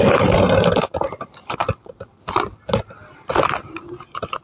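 Plastic bubble wrap crinkling and small cardboard soap boxes being handled: a burst of rustling in the first second, then scattered faint crackles and taps.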